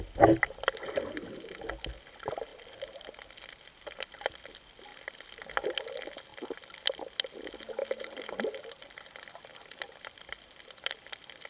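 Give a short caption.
Underwater water noise from a moving camera.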